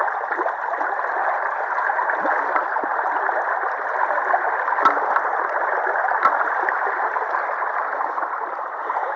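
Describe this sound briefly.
Shallow river water running fast over and around a concrete ledge, a steady rush, with a few sharp clicks scattered through it.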